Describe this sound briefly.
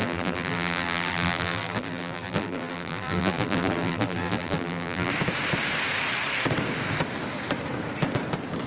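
Aerial fireworks display: many sharp bangs from shells bursting in quick succession.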